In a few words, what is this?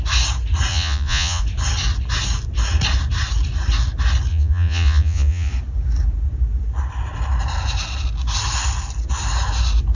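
marker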